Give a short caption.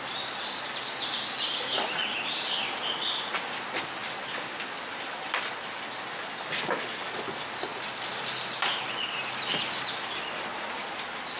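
Birds chirping now and then over a steady hiss of beef sizzling on a grill. A few sharp pops come from the fire.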